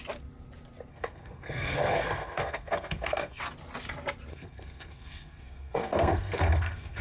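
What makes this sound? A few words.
scoring stylus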